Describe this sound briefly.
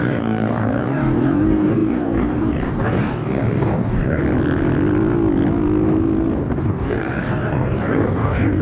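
Dirt bike engine at race pace, revving up and falling back again and again as the rider accelerates and shifts, loud and close, with wind noise over the microphone.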